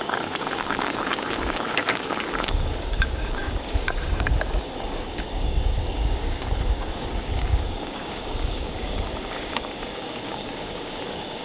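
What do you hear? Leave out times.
Water boiling in a pot with cabbage leaves blanching, a steady bubbling hiss. A few sharp clicks of the wooden spoon against the pot come through.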